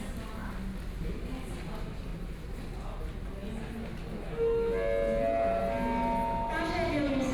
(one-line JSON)
{"title": "Hualien Station, Taiwan - The station hall at night", "date": "2014-02-24 18:40:00", "description": "The station hall at night\nPlease turn up the volume\nBinaural recordings, Zoom H4n+ Soundman OKM II", "latitude": "23.99", "longitude": "121.60", "timezone": "Asia/Taipei"}